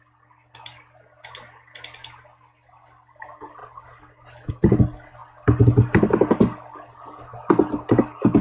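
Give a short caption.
Typing on a computer keyboard: several bursts of quick keystrokes separated by short pauses.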